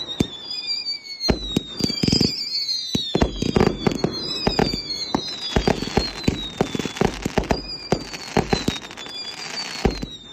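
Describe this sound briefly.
Consumer fireworks going off: a dense run of bangs and crackling.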